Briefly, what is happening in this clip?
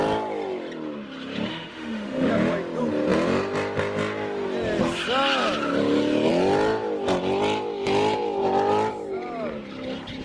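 C7 Corvette's V8 revving up and down over and over during donuts.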